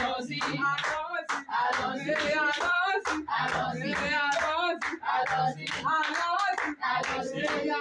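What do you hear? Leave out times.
A group of worshippers clapping their hands in a steady rhythm while singing together.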